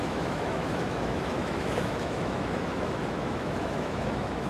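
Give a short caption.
Triple Mercury 350 Verado outboards on an Intrepid center-console boat running at low speed, a steady low-pitched engine sound mixed with water and wind noise.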